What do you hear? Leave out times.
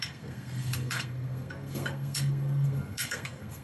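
A metal wrench clinks against the manual gearbox drain plug in a run of irregular, sharp clicks as the plug is tightened.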